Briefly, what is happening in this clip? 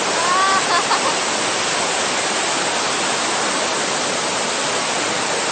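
Mountain stream cascading over rocks: a steady rush of white water.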